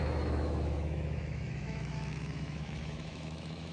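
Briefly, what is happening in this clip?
Antique Brockway trucks' engines driving past one after another, three passes, each engine note dropping in pitch as the truck goes by.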